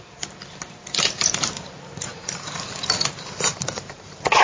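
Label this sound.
handling noise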